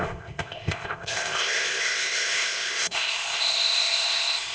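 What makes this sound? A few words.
electric ratchet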